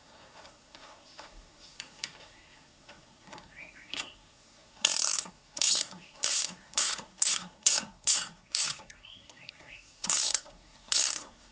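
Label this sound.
ratchet spanner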